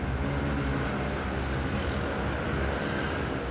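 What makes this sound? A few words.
vehicle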